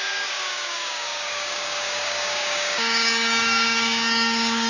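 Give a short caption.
Plunge router with a rebate cutter running: a faint, steady whine.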